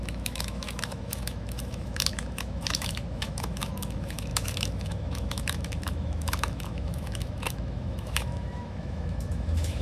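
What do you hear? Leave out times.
Clear cellophane bag crinkling and crackling as hands slide a round bar of soap into it and handle the bag, with many small sharp crackles coming irregularly throughout.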